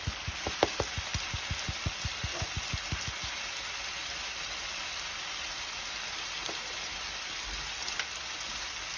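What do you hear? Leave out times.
Spaghetti with shrimp and garlic sizzling in oil in a ceramic-coated frying pan while a wooden spatula stirs and tosses it, with taps and scrapes of the spatula against the pan.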